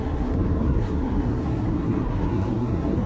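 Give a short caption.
Sea-Doo personal watercraft running under way, its engine and jet drive droning steadily with water rushing past and wind buffeting the microphone.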